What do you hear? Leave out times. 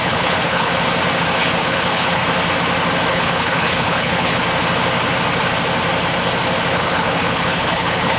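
Steady mechanical drone with a low hum, and faint, irregular light ticks over it.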